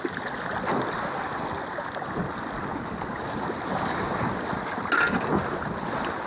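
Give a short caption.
Sea water washing around a small fishing boat, with wind on the microphone as a steady rush.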